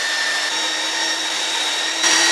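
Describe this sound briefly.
Small bench belt sander running steadily with a whine and a sanding hiss as a thin spruce strip is held against the belt.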